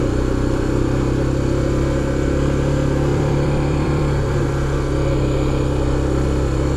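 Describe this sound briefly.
BMW F 700 GS motorcycle's parallel-twin engine running steadily at cruising speed, with road and wind noise.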